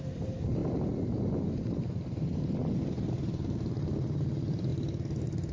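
Kubota DC-105X combine harvester running, its diesel engine and machinery making a loud, steady drone.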